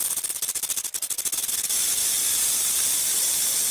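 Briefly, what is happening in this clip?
A rattlesnake buzzing its tail rattle: a continuous dry, high-pitched hissing rattle.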